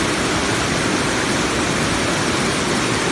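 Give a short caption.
Bopath Falls waterfall: white water rushing and churning over boulders, a loud, steady wash of noise.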